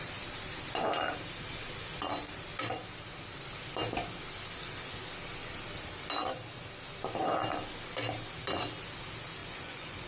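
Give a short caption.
Sliced onions sizzling steadily in hot oil in a kadai, frying nearly to golden brown, with a metal spatula now and then scraping and clinking against the pan as they are stirred.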